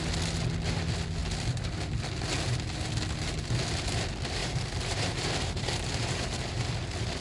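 Rain pattering on a car's roof and windshield, heard from inside the cabin. Under it runs a steady low hum from the moving car.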